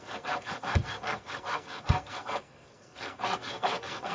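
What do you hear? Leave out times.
A saw cutting bamboo in quick, even strokes.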